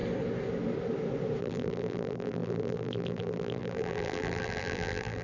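Steady mechanical rumble and hum of a motor running, with a few light clicks about two and a half seconds in; the rumble deepens about three and a half seconds in.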